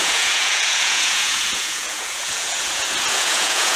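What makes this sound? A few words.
waves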